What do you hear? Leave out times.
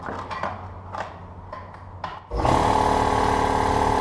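A few light clicks and taps of hands on the fittings.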